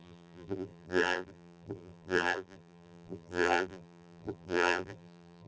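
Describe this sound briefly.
Steel hand file rasping across a hickory tomahawk handle, cutting a decorative cross pattern into the wood.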